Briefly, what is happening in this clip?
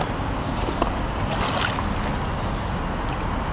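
Water sloshing and splashing as a hooked common carp swirls at the surface and is scooped into a landing net, over a steady background hiss.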